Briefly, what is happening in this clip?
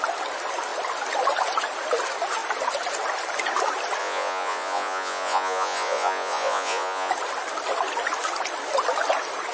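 Steady trickling, babbling water like a small stream, with many small splashes and plinks running through it.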